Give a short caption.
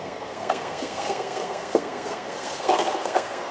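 Soft rustling and rubbing of hair and fabric as a costume wig is worked off the head.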